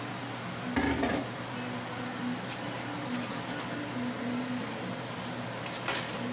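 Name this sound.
spatula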